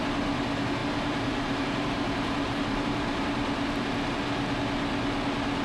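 Steady background hum with an even hiss and one constant mid-low tone, unchanging throughout; the beading itself makes no distinct sound.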